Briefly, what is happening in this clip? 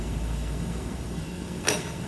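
Small plastic Lego bricks clicking and clinking as pieces are picked off a table and pressed together.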